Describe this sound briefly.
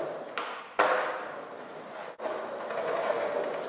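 Skateboard wheels rolling over a concrete sidewalk.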